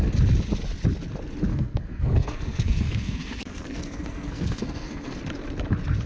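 Wind buffeting the microphone over the tyres of a Ragley Blue Pig mountain bike rolling fast along a dirt trail, with frequent small rattles and knocks from the bike.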